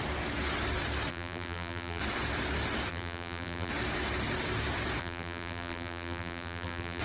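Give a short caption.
KiHa 75 diesel railcar's engine idling steadily, with a low even throb.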